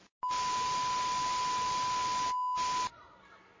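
A loud burst of static-like hiss with a steady high beep running through it, lasting about two and a half seconds. The hiss drops out briefly near the end, then both cut off at once. This is an edited-in transition effect like a TV tuning to static.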